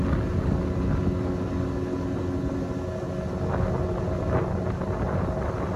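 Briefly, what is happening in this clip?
Boat engine running steadily as the boat travels along the river, its pitch holding level.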